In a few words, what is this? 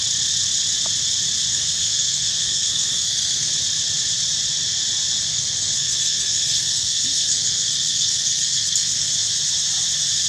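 insects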